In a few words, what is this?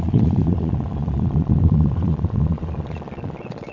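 wind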